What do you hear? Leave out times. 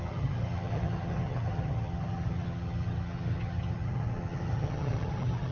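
Heavy diesel earthmoving machine engine running steadily under load, a deep constant drone.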